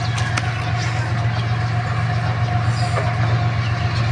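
Diesel locomotive approaching: a steady low engine drone with a faint, steady whine above it.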